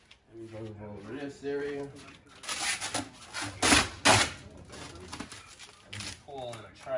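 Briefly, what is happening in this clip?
Vinyl wrap film being lifted and stretched across a car hood by hand.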